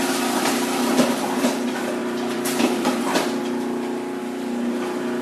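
Commercial food processor running with a steady motor hum while shredding cabbage pushed down its feed tube, with irregular crunches as the leaves are cut.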